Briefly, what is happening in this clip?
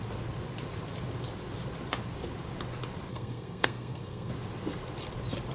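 Light, scattered clicks and scrapes of a small metal hand tool working at the metal end plate of a Kodak Retina IIIc camera body, over a steady low hum.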